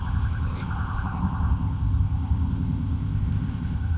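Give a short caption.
Steady low rumble of a car driving along a city street, heard from inside the car.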